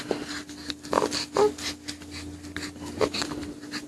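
Pen scratching on a small paper notepad as a child writes, with a faint steady hum underneath.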